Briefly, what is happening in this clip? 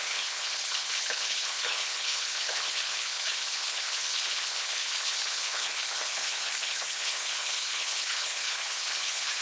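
Sliced onions and chicken sizzling in a nonstick wok over a gas flame, with a steady hiss. They are being stirred with a plastic spatula that scrapes the pan now and then.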